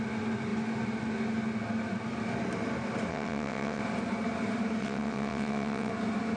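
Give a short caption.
Steady mechanical hum of commercial kitchen ventilation and equipment, holding several fixed tones.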